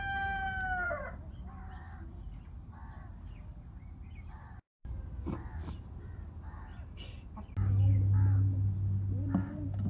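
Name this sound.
rooster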